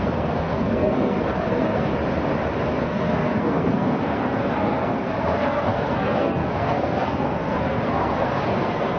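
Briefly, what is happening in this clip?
Steady jet noise from Blue Angels F/A-18 Hornets flying around overhead, loud and even.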